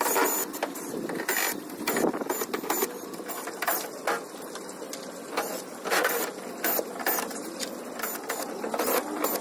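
Ryobi cordless drill working on the oven's sheet-steel casing, with irregular sharp metallic clicks and clanks. The loudest clank comes about six seconds in.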